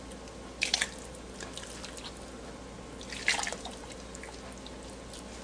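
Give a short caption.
Water in a stainless pressure-cooker pot splashing and dripping as pieces of beef tripe and cow's foot are put in and pushed under by hand.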